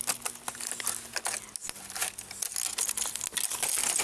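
Laptop keyboard keys clicking and snapping as keycaps are pried off by hand. An irregular run of sharp plastic clicks and crackles, coming quicker near the end.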